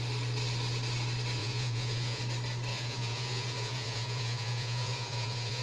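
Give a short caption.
A steady low drone with a faint, even higher tone above it, unchanging throughout.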